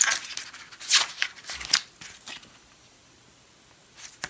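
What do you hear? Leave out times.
Glossy booklet pages being turned by hand: a series of short paper rustles and swishes, with quieter gaps between.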